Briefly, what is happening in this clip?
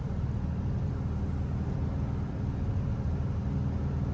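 Loaded goods truck's diesel engine running steadily on the road at an even pace, a low drone with road noise on top.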